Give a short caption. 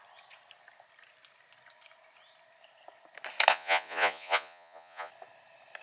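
Thin plastic crinkling and clicking as a collapsible water canister and a plastic bag are handled.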